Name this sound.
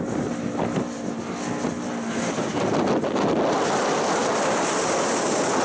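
wind noise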